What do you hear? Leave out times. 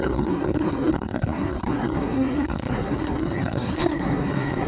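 Boat engines running steadily on a river, with wind and water noise on the microphone.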